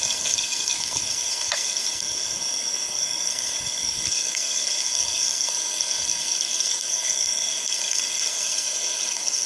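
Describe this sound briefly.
Steady high-pitched buzz of insects calling, with a few sharp clicks.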